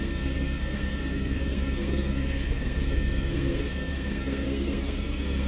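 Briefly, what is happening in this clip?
Interior of a helicopter in cruise flight: a steady low drone from the rotor and engine, with several steady high-pitched tones running over it.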